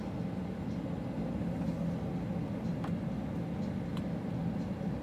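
Steady cabin noise of a jet airliner taxiing, its engines at low taxi power: an even drone with a low hum. Two faint clicks come about two and a half and three and a half seconds in.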